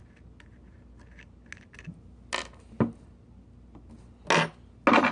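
Metal parts of a car starter motor being handled on a wooden table: several separate clinks and knocks as the solenoid is worked loose and the screwdriver and parts are set down, with the loudest cluster near the end.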